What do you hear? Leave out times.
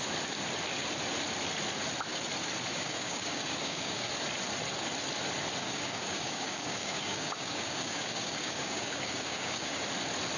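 Heavy rain falling steadily on muddy ground and trees, a loud even hiss.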